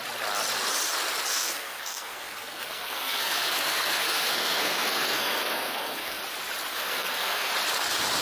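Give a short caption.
Small sea waves washing and breaking over shoreline rocks.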